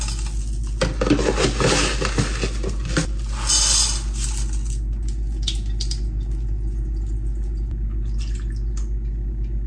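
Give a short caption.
Water from a kitchen tap running in short spells into a sink, with splashing and the odd clink of something being washed, over a steady low hum. Light clicks and knocks come before and after the running water.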